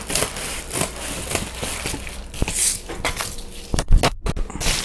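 Scissors cutting open a padded bubble mailer, the paper envelope crinkling and rustling with many small crackles. A couple of loud thumps come about four seconds in.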